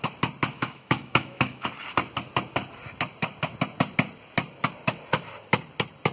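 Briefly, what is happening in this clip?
Gloved hands tapping and patting a foot-shaped cement stepping stone to bed it into wet mortar.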